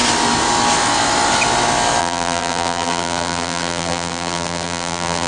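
2006 5-ton Tempstar heat pump outdoor unit running in cooling mode: a steady hum from its condenser fan and Copeland scroll compressor, with a few steady tones in it.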